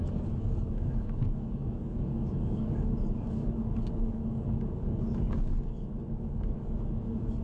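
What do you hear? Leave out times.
Steady low rumble of a car driving along a road, heard from inside the moving car: tyre and engine noise with a steady hum underneath.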